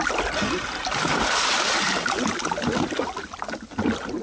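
Sea water splashing and sloshing around the stern of a moving sailboat and a snorkeler swimming alongside it, with a louder rush of water between about one and two seconds in.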